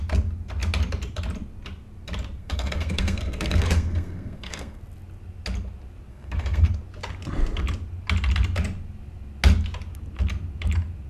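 Typing on a computer keyboard: faint, irregular keystroke clicks, with a pause of about a second just past the middle.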